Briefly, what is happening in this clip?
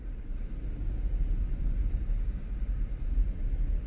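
Car driving slowly along a street: a steady low rumble of engine and road noise.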